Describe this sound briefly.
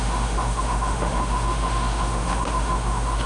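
Steady low hum with a faint high steady tone above it, broken by a few faint clicks.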